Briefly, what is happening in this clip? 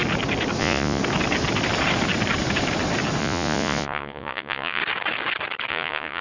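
Storm wind blasting the microphone over heavy surf breaking against a ship's hull and rocks, a loud rough rush that rises and falls with the gusts.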